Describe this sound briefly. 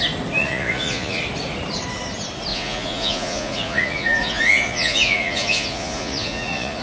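Cockatiels chirping and calling: many short, quick chirps and whistled calls throughout.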